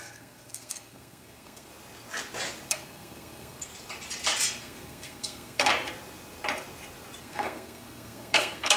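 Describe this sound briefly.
Heat-blued steel parts clanking against a short steel pipe as they are dropped into it and worked about inside.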